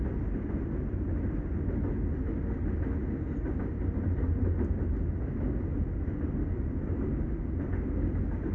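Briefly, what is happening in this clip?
R188 subway train running along the track: a steady rumble of wheels on rails.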